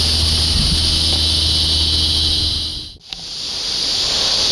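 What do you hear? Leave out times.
Insects droning in a steady, high-pitched chorus.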